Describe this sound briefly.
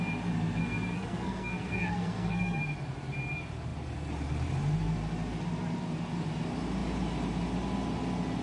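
Hidromek 102B backhoe loader's diesel engine revving up and down repeatedly as it works.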